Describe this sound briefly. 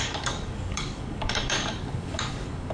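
Open-end wrench on a bicycle pedal spindle, tightening the right pedal into the crank arm.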